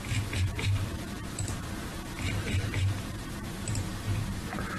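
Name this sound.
computer mouse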